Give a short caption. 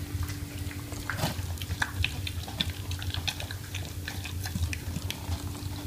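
Dog chewing and eating game meat from a bowl, with many small irregular clicks of mouth and teeth.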